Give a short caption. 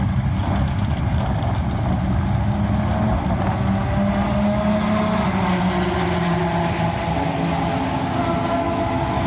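Vintage race car engines running at low revs.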